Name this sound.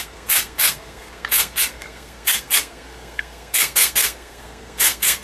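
aerosol spray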